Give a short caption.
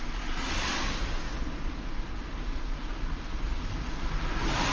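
Heavy rain with a steady low rumble, and cars swishing past on the wet road.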